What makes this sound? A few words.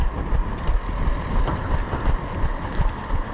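footsteps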